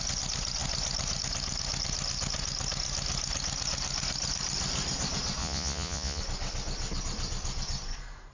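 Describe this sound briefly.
Old Volkswagen's air-cooled flat-four engine running steadily after its flooded side was dried out. One cylinder is not firing: the owner suspects something wrong inside that cylinder.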